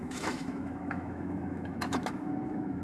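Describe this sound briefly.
Paper food wrapper and bag crinkling and knocking as they are handled inside a car, with a string of short crackles.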